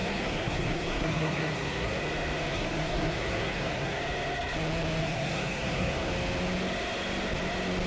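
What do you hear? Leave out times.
Motorcycle engine running on the move, its note holding nearly steady but shifting in pitch a few times. Heavy wind rush on the microphone runs under it.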